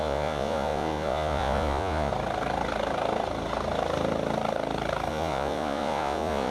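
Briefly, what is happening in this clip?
Medical helicopter landing on a rooftop helipad, its turbine engine and rotor running loudly.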